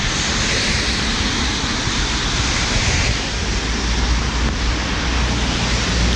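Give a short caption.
Wind rumbling on the microphone over a steady hiss of tyres on a wet road.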